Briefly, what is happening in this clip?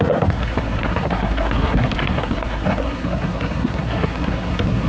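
Horses galloping: a rapid, uneven patter of hoofbeats.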